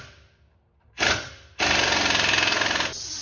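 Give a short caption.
Pneumatic impact wrench on a truck's front wheel hub.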